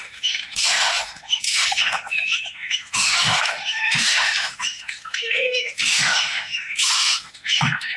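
Metal spatula scraping and stirring through thick turkey curry in a black kadai: a series of uneven scrapes, roughly one a second, with the wet chunks of meat sloshing against the pan.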